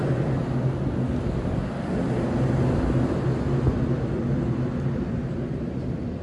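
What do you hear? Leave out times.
Downtown street traffic.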